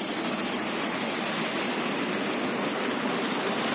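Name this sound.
traffic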